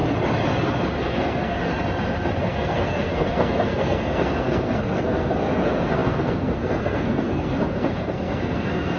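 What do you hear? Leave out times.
Canadian Pacific double-stack intermodal freight cars rolling past close by: the steady rumble of steel wheels on rail, with the clickety-clack of wheels over rail joints.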